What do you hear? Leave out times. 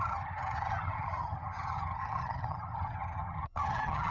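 A large flock of sandhill cranes calling in flight: a dense chorus of many overlapping rolling bugles.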